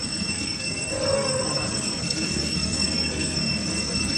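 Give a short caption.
A steady, high-pitched insect drone holding one pitch throughout.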